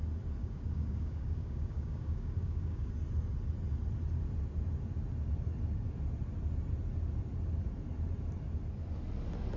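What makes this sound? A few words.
ambient rumble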